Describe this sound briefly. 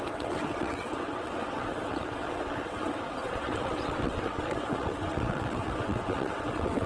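Steady rushing wind and road noise from riding a bicycle, with wind buffeting the microphone.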